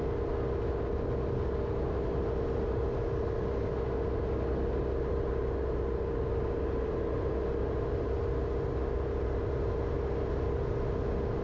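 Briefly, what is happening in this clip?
Jeep Renegade driving steadily.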